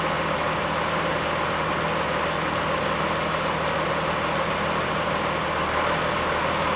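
Tractor engine running steadily with the PTO engaged, heard from inside the cab: an even, unchanging hum.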